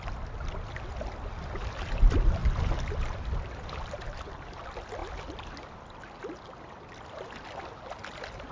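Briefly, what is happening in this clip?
Wind and choppy river water: a steady rushing wash, with low gusts buffeting the microphone.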